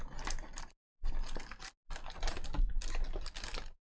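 Foil trading-card packs crinkling and clicking as they are handled and lifted out of a cardboard hobby box: a rapid run of small clicks and crackles, broken by a few short gaps.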